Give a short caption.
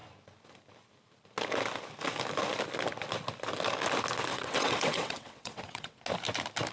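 Footsteps crunching on a dry, rocky mountain trail, in four spells of steps with short pauses between them.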